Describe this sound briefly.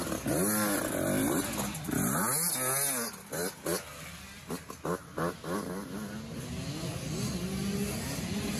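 Yamaha YZ85 two-stroke dirt bike engine revving in repeated rising surges as it is ridden along a bush trail.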